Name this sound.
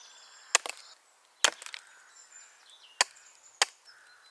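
axe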